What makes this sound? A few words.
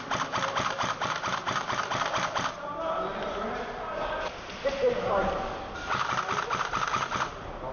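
airsoft rifle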